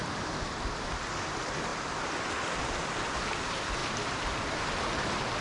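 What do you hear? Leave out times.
Sea surf washing in slow swells, with wind rumbling on the microphone.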